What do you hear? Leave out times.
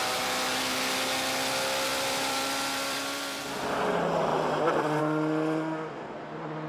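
Racing car engines at high revs on track, heard in a run of short clips. Each clip holds a long, steady engine note that slides slowly up and down in pitch.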